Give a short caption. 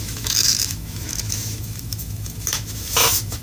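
Paper pattern pieces rustling and sliding as they are handled and shuffled into place on folded fabric: light scattered rustles.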